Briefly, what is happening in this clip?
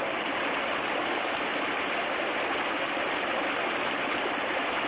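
Small brook waterfall spilling over rocks and splashing into a shallow pool: a steady, even rush of falling water.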